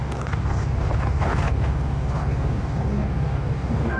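Ford Bronco's engine running low and steady as the SUV crawls slowly over slickrock, with a few brief clicks and scrapes in the first half.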